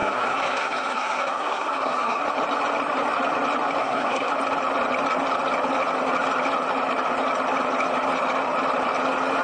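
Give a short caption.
Six-cylinder speedway sedan's engine running, heard from inside the cockpit as a steady loud drone.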